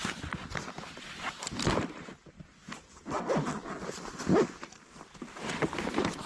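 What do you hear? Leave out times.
A nylon backpack being handled and packed: rustling fabric, a zipper being pulled and scattered knocks.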